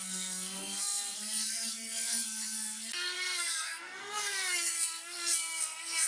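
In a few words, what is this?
rotary tool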